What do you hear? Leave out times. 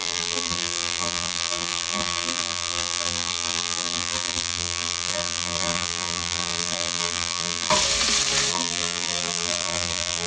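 Diced onion sizzling in hot oil in a stainless steel pan, stirred with a plastic slotted spatula that clicks and scrapes against the pan.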